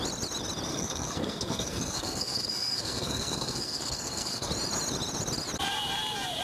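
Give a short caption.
Loud road noise of a moving convoy of cars and motorcycles, mixed with voices and a continuous high wavering squeal.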